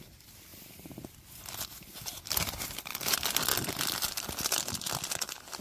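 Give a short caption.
Irregular crinkling and rustling.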